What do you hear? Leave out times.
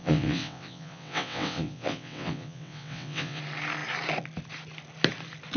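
A cardboard shipping box being handled on a workbench.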